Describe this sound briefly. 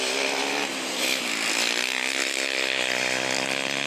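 Sport quad (ATV) engine revving hard, its pitch repeatedly climbing and dropping as the rider accelerates and lets off.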